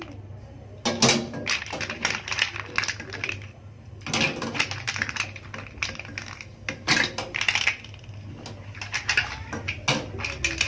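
Green mussel shells clicking and clattering against each other and against a plate as they are handled and dropped into an aluminium pot of water, in several bursts of rapid clicks.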